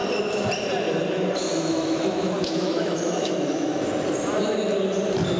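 Sports shoes squeaking on a hall floor, many short high squeaks scattered through, over the echoing chatter of players in a large hall.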